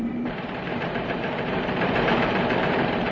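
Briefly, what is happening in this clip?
Landing craft engine running.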